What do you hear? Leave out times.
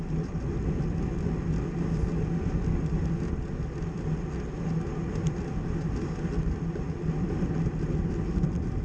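Wind rushing over the microphone of a camera riding on a racing bicycle, with road and tyre noise and a steady low hum.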